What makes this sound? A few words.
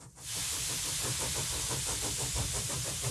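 steam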